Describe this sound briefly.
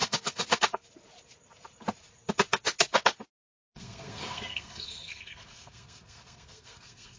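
Hammer tapping small nails into a wooden tabletop: a fast run of about ten light strikes, a pause.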